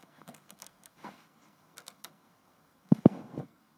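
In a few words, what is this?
handling noise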